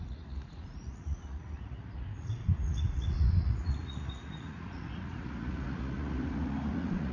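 Outdoor ambience: a few short bird chirps in the first half over low rumbling thumps on the microphone, then the steady rush of road traffic swelling louder toward the end.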